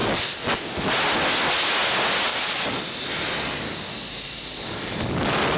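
Air rushing with a loud hiss into a partly evacuated tank through a hole punched with a knife, heard from inside the tank. The hiss drops for a couple of seconds around the middle, then comes back up.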